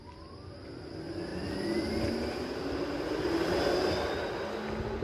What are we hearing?
Soundscapes > Urban
Tram passing Recording 25
The sound comes from a tram moving along steel rails, produced mainly by wheel–rail contact, the electric drive, and braking systems. It is characterized by a low-frequency rolling rumble, and rhythmic rail noise with occasional high-pitched braking squeals as the tram passes. The recording was made outdoors near a tram line in Hervanta, Tampere, using recorder in iPhone 12 Pro Max. The purpose of the recording is to provide a clear example of a large electric vehicle pass-by for basic audio processing and movement-related sound analysis.
Tram, Rail, Train